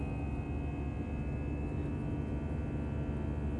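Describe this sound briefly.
Airbus A319's CFM56 jet engines heard from inside the cabin: a steady, loud drone with a few faint whining tones held above it.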